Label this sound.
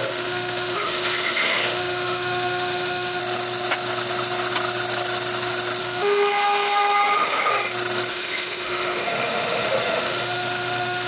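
lathe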